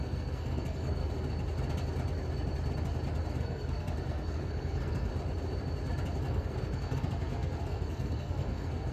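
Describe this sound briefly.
BNSF 7876 diesel-electric locomotive idling: a steady, even low engine rumble.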